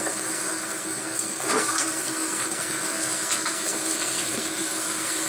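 Robot vacuum cleaner running with a steady hum and a high whine. A few sharp knocks come about one and a half seconds in and twice more near three and a half seconds in.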